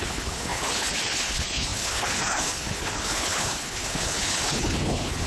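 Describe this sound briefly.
Rushing noise of skiing downhill.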